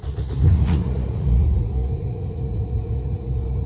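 Toyota Yaris engine started from inside the cabin: the starter cranks it for under a second, it catches, and it settles into a steady idle.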